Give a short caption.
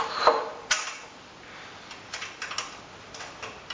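Repeated metallic clinks and rattles of steel track parts and bolt hardware being handled and fitted onto the axle post.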